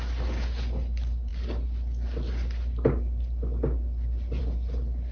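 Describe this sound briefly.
Paintbrush working acrylic paint onto a textured canvas: faint scratchy strokes with a few short soft taps, over a low steady hum.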